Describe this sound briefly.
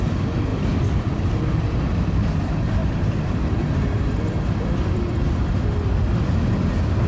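Kansas City Southern freight train's boxcars and covered hopper cars rolling past close by: a steady, loud rumble of steel wheels on rail.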